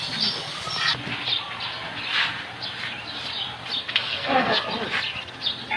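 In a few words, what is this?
rooster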